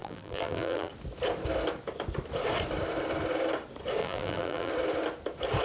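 Rotary telephone dial being turned and spinning back, several digits in a row, each return a run of mechanical clicks.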